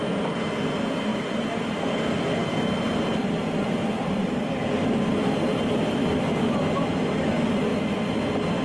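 Steady roar inside the cargo hold of a C-17 Globemaster III in flight, the noise of its turbofan engines filling the hold. A faint high whine sits over it and stops about three seconds in.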